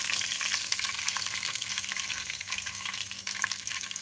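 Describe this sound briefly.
Breaded chicken skewers deep-frying in hot oil in a wok, a steady crackling sizzle.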